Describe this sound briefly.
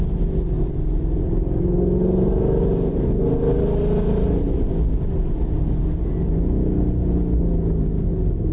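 V8 muscle-car engine and exhaust accelerating hard in a road tunnel.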